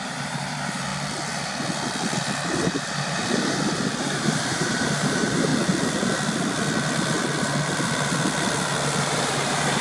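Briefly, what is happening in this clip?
Kubota tractor's diesel engine running steadily under load while pulling a Kubota disc mower that is cutting alfalfa and orchard grass.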